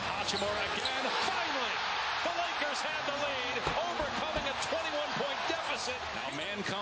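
Arena sound of an NBA game in play: a basketball bouncing on the hardwood court over a steady crowd murmur, with many voices and scattered short knocks.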